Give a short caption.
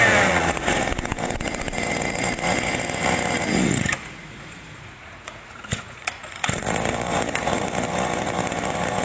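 Small petrol engine of an HG brush cutter running.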